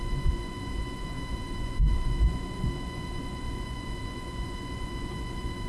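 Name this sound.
computer mouse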